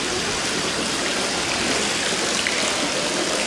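Steady rushing water noise, even and unbroken, with a few faint ticks like drops.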